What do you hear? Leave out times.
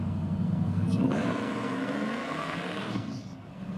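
Supercharged custom Chevrolet C10 short bed's engine running as the truck drives off.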